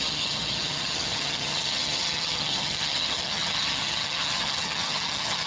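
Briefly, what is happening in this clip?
John Deere 6250R tractor's six-cylinder diesel engine running steadily under load as it pulls a plough through the soil.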